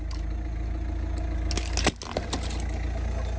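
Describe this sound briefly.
Car engine idling with a steady low hum while a tyre crushes a hard plastic dinosaur grabber toy.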